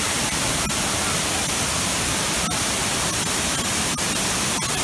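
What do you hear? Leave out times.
Waterfall and shallow cascades rushing.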